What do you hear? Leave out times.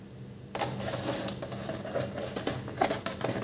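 Paperboard takeaway box being handled and its folded flaps pulled open. Two spells of rustling, scraping cardboard with a few sharp clicks and taps.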